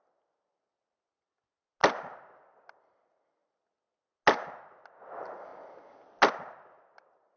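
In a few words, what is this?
rifle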